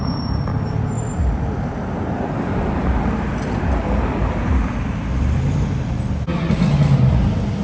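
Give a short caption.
Busy city road traffic: engines of cars, vans and buses running in slow, queuing traffic.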